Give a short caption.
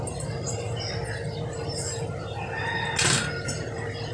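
Birds chirping faintly, a few short falling chirps, over a low steady hum.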